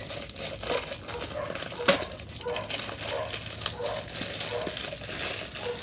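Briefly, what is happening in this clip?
Clear plastic bag crinkling and crackling as it is handled and opened by hand.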